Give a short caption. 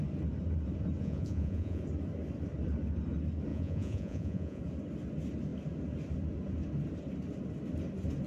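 BKM-60102 tram running on its rails, heard from on board: a steady low rumble of wheels and running gear.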